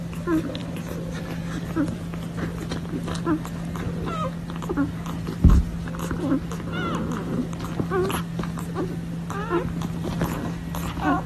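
Day-old basset hound puppies squeaking and grunting while nursing: many short, thin squeaks a few times a second over a low steady hum. A single dull thump about five and a half seconds in is the loudest sound.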